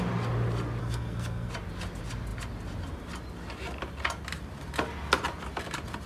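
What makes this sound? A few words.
lawn mower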